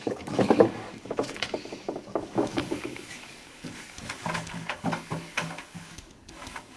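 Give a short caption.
Rummaging through a cellar.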